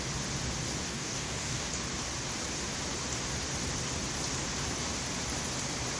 Soundscapes > Nature
STORM-Samsung Galaxy Smartphone, CU Medium Distant Rainshower, Thunder Booms, Rumbles Nicholas Judy TDC
A medium distant rainshower overlaying thunder rumbles and booms.
boom, medium-distant, overlay, Phone-recording, rainshower, rumble, thunder